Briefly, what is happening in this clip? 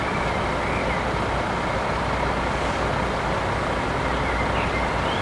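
Level crossing warning bells ringing steadily while the barriers are down, with a few short bird chirps over them.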